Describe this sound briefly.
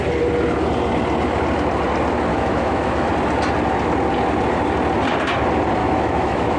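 Tractor-driven paddy thresher running steadily.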